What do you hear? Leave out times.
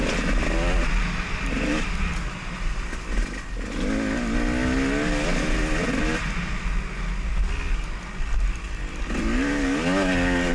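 Dirt bike engine running hard on a trail ride, its pitch rising and falling over and over as the throttle is opened and closed.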